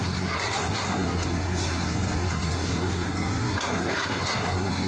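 Hitachi Zaxis 200 hydraulic excavator's diesel engine running steadily while its log grapple grabs rubberwood logs, with a few wooden knocks as the logs strike each other, most of them about four seconds in.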